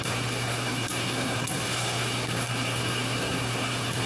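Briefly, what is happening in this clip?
A lock pick and tension wrench working inside a six-pin Soviet padlock: a scattering of small sharp clicks and ticks as the pick moves the pins.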